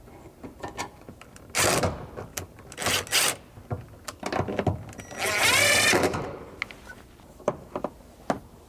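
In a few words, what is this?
cordless driver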